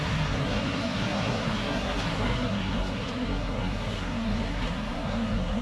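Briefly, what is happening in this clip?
Old Ford tractor's diesel engine running as it tows a feeder wagon past at close range.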